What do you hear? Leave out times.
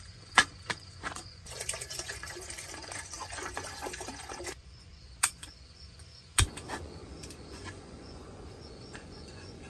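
Clinks and handling noise as a screw-on canister stove and titanium pot are set up.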